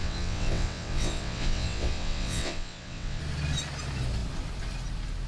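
Chevrolet Silverado pickup rolling slowly over a rutted dirt road, heard from inside the cab: a low engine hum with scattered knocks and rattles as the truck and its slide-in camper bounce over the ruts.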